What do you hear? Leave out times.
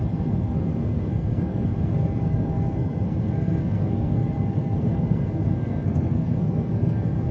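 Cabin noise of a Boeing 777-300ER climbing after takeoff: its GE90-115B turbofan engines running steadily with rushing airflow, heard from a window seat by the wing as an even low rumble with a few faint steady whining tones above it.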